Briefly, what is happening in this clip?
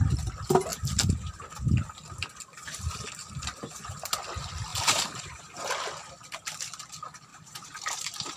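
Sea water sloshing and splashing against the hull of a small boat in irregular bursts.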